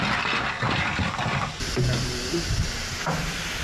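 Loose metal parts clattering and knocking as a truck chassis is dismantled by hand, with a dense rattle in the first second, then scattered knocks and a couple of short scrapes.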